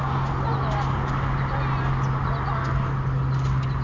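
Footsteps on sand with rough outdoor noise, a steady low hum throughout and faint voices in the background.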